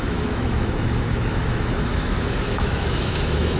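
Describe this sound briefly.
Steady low rumble of outdoor city noise, like traffic.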